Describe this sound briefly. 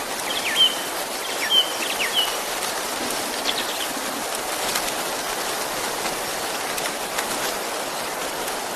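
Steady rushing outdoor background noise.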